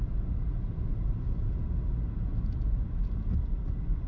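Steady low engine and road rumble heard inside a truck's cab as it drives along.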